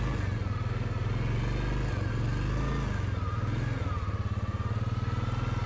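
Royal Enfield motorcycle engine idling, its low exhaust beat settling into an even pulse about halfway through. A thin wavering tone runs above it.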